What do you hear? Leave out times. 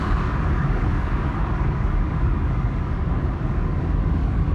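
Steady road and engine rumble inside a moving car's cabin.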